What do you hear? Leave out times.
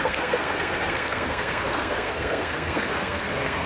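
Shallow river running over rocks and riffles: a steady rushing of water.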